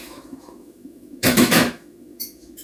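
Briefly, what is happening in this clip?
Tefal kitchen scissors snipping dill sprigs over a bowl, making short sharp clicks over a steady low hum. Several louder short sounds break in.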